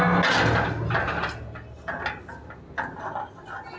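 Metal sliding gate being moved and rattled: a short scraping squeal, then a clang about half a second in, lighter knocks and rattles, and another clang near the end.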